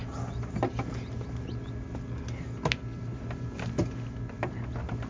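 Newly hatched chicks peeping faintly inside an egg incubator, with scattered short clicks over a steady low hum.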